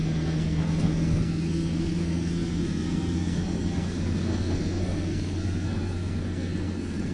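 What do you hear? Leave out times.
Steady low hum of a car driving, engine and road noise heard from inside the cabin.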